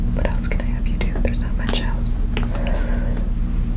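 A woman whispering softly.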